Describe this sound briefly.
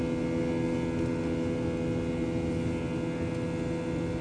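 Cabin drone of a Boeing 737-800 heard from a seat over the wing, its CFM56-7B turbofans running steadily during the climb after takeoff. A constant hum of several steady tones over a low rushing airflow noise.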